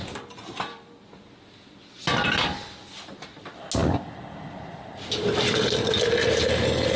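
Kitchen clatter, a loud short burst about two and a half seconds in and a sharp click a second and a half later. Then, from about five and a half seconds in, hot water poured steadily from a stainless steel kettle into a glass mason jar.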